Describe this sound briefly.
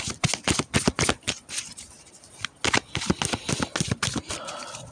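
A deck of oracle cards being shuffled by hand, made up of many quick snaps and rustles of card stock, with two brief pauses in the shuffling.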